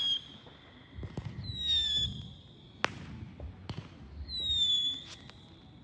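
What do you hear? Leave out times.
Fireworks going off.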